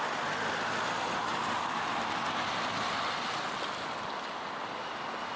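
Road traffic: the hiss of a passing car's tyres and engine on the street, fading away about halfway through.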